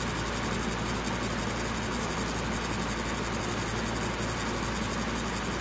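Ceiling fan running: a steady hiss of moving air with a low hum underneath.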